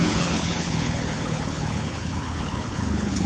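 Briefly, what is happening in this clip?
A motor vehicle passing.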